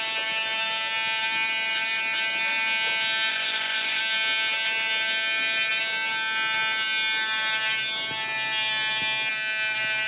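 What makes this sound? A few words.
beard trimmer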